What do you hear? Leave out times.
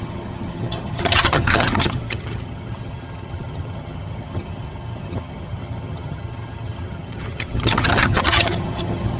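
A slowly rolling car tyre crushing small objects on asphalt.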